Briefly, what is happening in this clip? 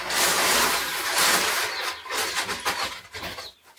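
Compound grower feed for broilers pouring out of a plastic sack into a plastic barrel.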